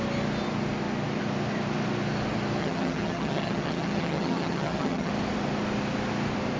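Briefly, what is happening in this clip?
Steady surf and wind noise on the beach, over a constant low hum that does not change.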